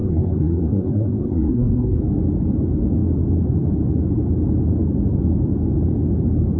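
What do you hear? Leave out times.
Steady roar of a Boeing 737's jet engines and rushing air, heard from inside the passenger cabin during the climb after takeoff. A deep, even drone with no change.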